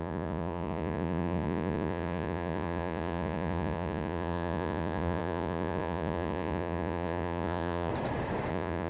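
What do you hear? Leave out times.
A yard of utility bucket trucks idling together, a steady engine rumble with a faint steady whine over it.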